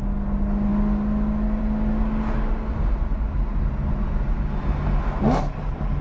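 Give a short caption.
BMW M3 E92's V8 engine, fitted with a modified rear silencer and a pre-cat delete, heard from inside the cabin. It runs steadily.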